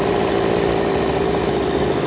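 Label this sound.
reversing alarm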